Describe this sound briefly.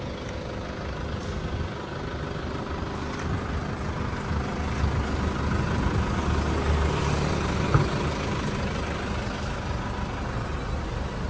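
Isuzu Traga light truck's engine idling steadily.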